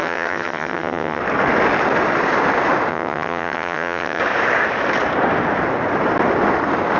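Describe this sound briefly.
Skis hissing and scraping over groomed hardpack snow during a downhill run, mixed with wind rushing over the helmet camera's microphone, swelling and easing with the turns.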